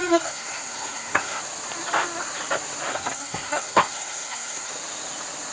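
Steady high-pitched drone of jungle insects, with scattered light knocks and clatters as a bamboo drying tray is lifted and handled, the sharpest about four seconds in.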